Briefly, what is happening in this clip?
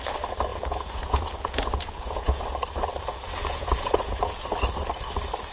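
Mountain bike rattling over a rough forest singletrack: a steady clatter of many small knocks and clicks from the bike and its tyres on dirt, roots and twigs, over a constant low rumble of wind on the camera microphone.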